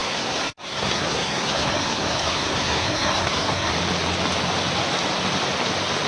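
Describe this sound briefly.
Muddy storm runoff rushing down a paved street, with rain falling, as a steady rush of water.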